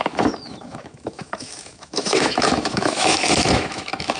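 Plastic blister pack and cardboard backing of a boxed action figure crinkling and crackling as it is handled and opened by hand, busiest about halfway through.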